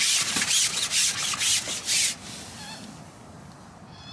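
Carbon fishing pole being pulled back hand over hand, sliding over its rest and through the hands in about five loud rubbing strokes over the first two seconds.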